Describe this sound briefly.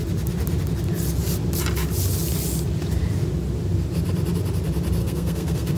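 Colored pencil scratching back and forth on paper as a drawing is shaded in, faint, over a steady low hum of room noise.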